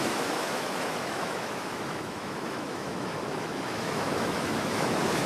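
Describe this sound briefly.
Ocean surf.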